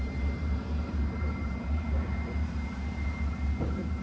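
Armoured military vehicle driving across a field: its heavy engine gives a low, pulsing throb, with a steady high whine above it.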